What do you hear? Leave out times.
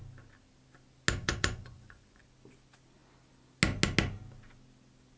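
Light metal taps on a thin brass lighter shell as a nail-made dent tool is worked against it to push out dents: two quick runs of rapid taps.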